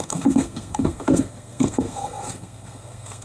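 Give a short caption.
A cream kitten's paws pattering and thumping as it plays, jumping off a chair and scampering on the carpet.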